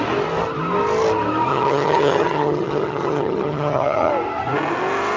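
A car drifting: the engine revving up and down over and over, with tire squeal, the revs climbing again near the end.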